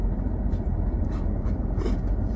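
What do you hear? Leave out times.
Car air conditioning running with a steady low hum, under a bite and chewing of a toasted sub sandwich.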